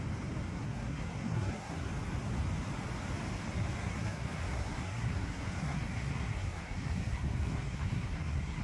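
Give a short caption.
Pacific Ocean surf breaking and washing over a rocky shore.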